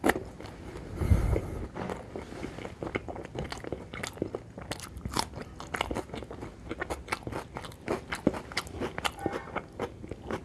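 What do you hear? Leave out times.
Close-miked eating by hand: chewing and biting with many wet mouth clicks and smacks at an irregular pace.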